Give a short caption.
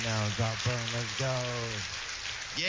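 Applause from a small audience between songs.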